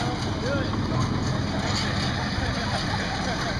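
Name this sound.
spectator voice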